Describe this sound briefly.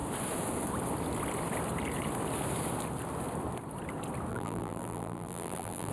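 Water sloshing and splashing around a landing net as a large carp is released back into the lake, over wind noise on the microphone.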